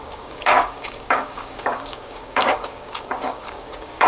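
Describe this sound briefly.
Close-up eating sounds: chewing and mouth noises, with irregular sharp clicks of a metal spoon and fork against a wooden board as rice is scooped up.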